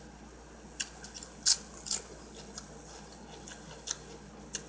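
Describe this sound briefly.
A person eating a turkey hoagie close to the microphone: chewing, with many short, sharp, irregular clicks over a steady low hum.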